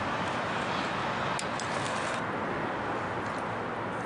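Steady outdoor background noise, with a few light clicks from a metal carp-fishing rod pod being handled and set up: one at the start and two close together about one and a half seconds in.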